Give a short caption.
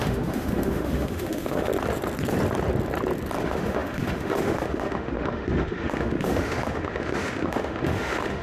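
Aerial fireworks going off continuously: a dense, unbroken run of pops and crackles.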